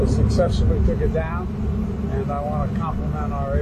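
A man speaking outdoors, his voice over a steady low rumble.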